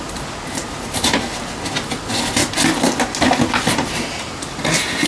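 Scissors cutting into a cardboard parcel box: a run of short, scratchy snips and rustles beginning about half a second in, with the sharpest snip near the end.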